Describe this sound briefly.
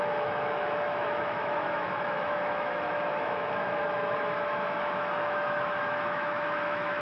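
Mobile cranes running during a lift: a steady machine hum with a constant high whine.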